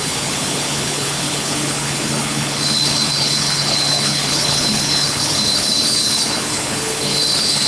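Steady guitar-factory machinery noise: a constant rushing din with a low hum underneath. About two and a half seconds in, a high steady whine joins it; the whine drops out briefly about six and a half seconds in and then comes back.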